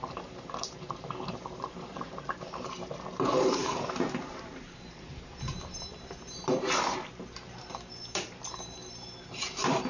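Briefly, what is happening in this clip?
Saba bananas in sugar syrup bubbling at a boil in a metal pot, a steady fizzing with small pops. Five louder clinks of a utensil against the pot stand out.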